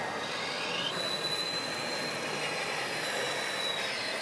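High, thin electric whine from a radio-controlled model machine's motor, rising in pitch about a second in and then holding steady, over a steady background din.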